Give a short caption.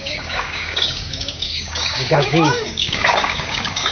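Muddy pond water sloshing and splashing as a person wades and gropes by hand for fish stranded in the drying pond, with birds chirping throughout.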